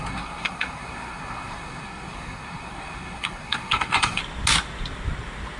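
Computer keyboard typing: a few separate keystrokes, then a quick run of keys with one harder stroke about four and a half seconds in, as a terminal command is typed and entered. A low thump near the end.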